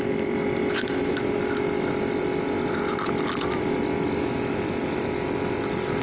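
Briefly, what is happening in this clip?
A steady hum made of several held pitches, with scattered light clicks and taps as a snapper is handled and unhooked with a plastic hook-removal tool.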